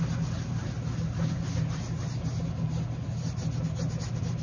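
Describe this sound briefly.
A damp wipe with saddle soap rubbed in circles over a handbag's coated canvas, a run of faint, irregular swishing strokes, over a steady low hum.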